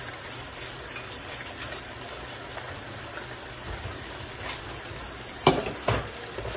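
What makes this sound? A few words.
frying food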